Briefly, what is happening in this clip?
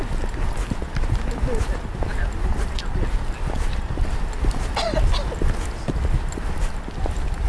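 Busy shopping-centre concourse ambience: many footsteps knocking on a hard floor and a murmur of voices over a steady low rumble.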